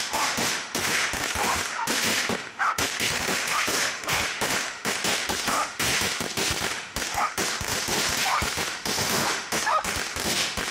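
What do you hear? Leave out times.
A long string of firecrackers going off.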